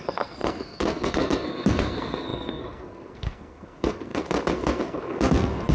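Aerial fireworks bursting: two volleys of rapid sharp bangs with a short lull between them. A thin high whistle slides slightly down through the first volley.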